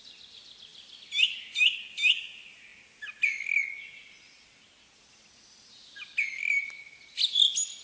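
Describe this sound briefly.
Wild songbirds singing.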